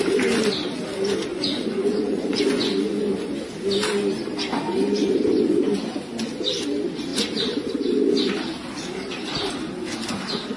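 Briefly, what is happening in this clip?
Many domestic pigeons cooing over one another: a continuous low burbling with individual coos standing out now and then. Scattered short sharp clicks and taps run through it.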